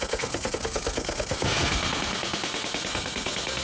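Heavy machine gun firing a long, rapid, even stream of shots. Partway through, more gunfire joins and the firing turns louder and denser.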